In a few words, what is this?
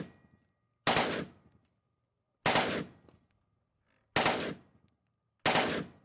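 rifle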